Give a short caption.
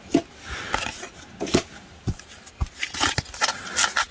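Two sharp clicks.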